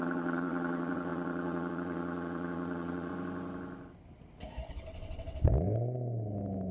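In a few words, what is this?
car engine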